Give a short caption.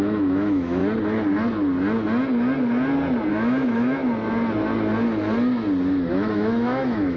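Snowmobile engines revving in deep powder. First another sled is heard further off, its pitch sweeping up and down.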